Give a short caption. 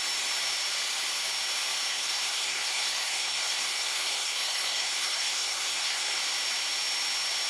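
Makita 3612 plunge router running steadily.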